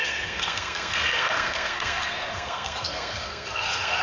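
Basketball dribbled on a hardwood court, a few sharp bounces over a low hubbub of voices in the arena.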